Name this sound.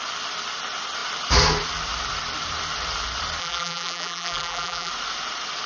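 static noise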